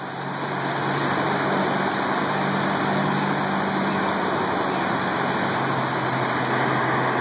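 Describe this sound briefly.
Steady rush of a flood-swollen creek running high, loud enough to drown out its waterfall.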